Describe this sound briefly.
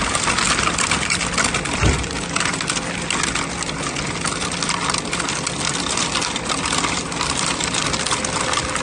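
Folding wagon's wheels rolling and rattling over rough pavement, a continuous clatter of small clicks.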